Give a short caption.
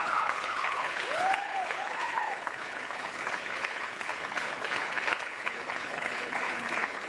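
Audience applauding.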